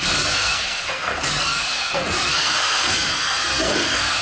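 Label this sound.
rotary hammer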